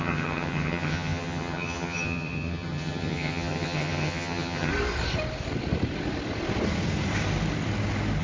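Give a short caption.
Road traffic with trucks and other vehicles passing, engines running and rising and falling in loudness.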